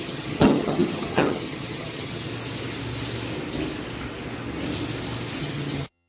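Steady hiss with a low hum underneath, broken by three short knocks about half a second to one and a half seconds in; it cuts off abruptly near the end.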